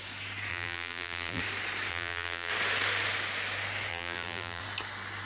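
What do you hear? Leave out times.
Carbonated soft drink poured from a can into a glass and fizzing.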